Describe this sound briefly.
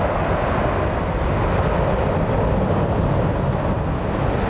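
Steady, loud rumbling rush of a cruise boat under way on a canal.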